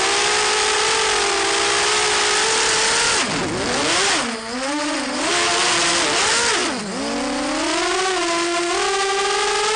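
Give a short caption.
Motor and propeller of a radio-controlled park-flyer model, very close and loud. It whines continuously, its pitch rising and falling with the throttle, and drops sharply several times before climbing again.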